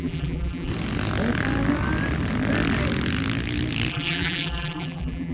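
Motocross dirt bike engines running on the track, their pitch rising and falling as they rev.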